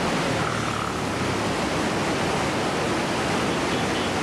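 Steady, even rushing roar of the flooding Koshi River pouring through the barrage's open gates, with a faint low hum underneath.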